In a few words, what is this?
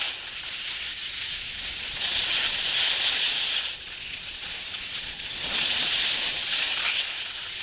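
skis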